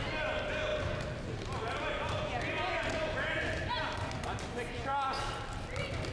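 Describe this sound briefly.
Gym sound of a youth basketball game.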